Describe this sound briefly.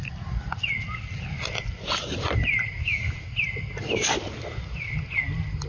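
Monkeys handling and eating pieces of soft yellow fruit, with scattered rustles and clicks.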